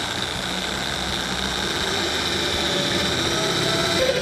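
Corded electric drill running steadily as its twist bit bores into a wooden board, with a steady high whine; a lower tone comes in near the end as the bit goes deeper.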